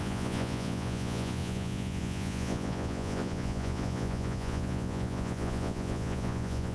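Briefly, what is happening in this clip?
DJI Phantom 2 quadcopter's four electric motors and propellers, recorded by the camera riding on the drone.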